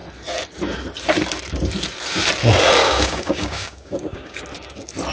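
BMW E36 rubber fuel hose being twisted and wiggled by hand onto its metal fuel pipe, giving irregular rubbing, scraping and crinkling noises with small clicks.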